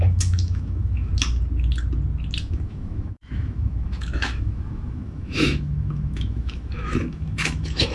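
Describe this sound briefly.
A person eating instant tonkotsu ramen from a cup: chewing, with many short wet mouth clicks and smacks.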